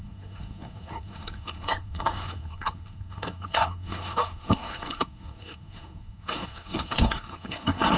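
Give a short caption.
Knocks, clanks and rustling of gloved hands and metal parts as a Getrag manual gearbox is worked into place under a car on a floor jack. The knocks come irregularly.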